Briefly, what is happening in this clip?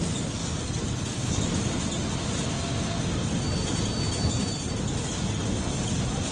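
Mercedes-Benz OF-1722M bus's OM-924 LA four-cylinder inline diesel running, with a steady loud rumble and a constant rattle.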